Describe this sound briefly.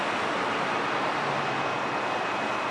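Steady traffic noise from a busy multi-level elevated expressway, a continuous wash of tyre and engine sound from many vehicles, with no sirens.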